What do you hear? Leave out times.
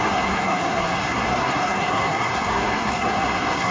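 Steady whirring noise from a running machine, even in level, with a faint high whine.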